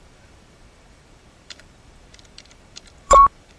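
Computer keyboard being typed on: scattered soft key clicks, a few at a time. About three seconds in comes one much louder short knock.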